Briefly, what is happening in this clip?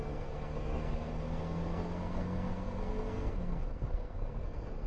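Suzuki V-Strom DL650 XT's V-twin engine accelerating.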